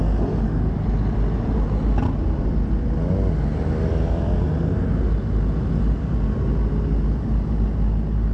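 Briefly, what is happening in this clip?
Sport motorcycle engines running at low speed in a group of bikes, with a steady deep exhaust note.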